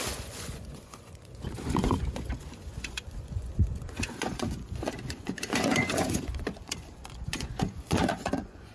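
Gloved hands rummaging through trash in a dumpster: plastic garbage bags rustling and crinkling, with knocks and clatter of objects being shifted, in irregular bursts that are loudest about five and a half and seven and a half seconds in.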